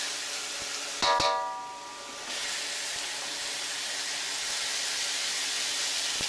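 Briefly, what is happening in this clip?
Pork rib tips with garlic and black beans sizzling in hot oil in a wok as they are stirred and turned with a spatula.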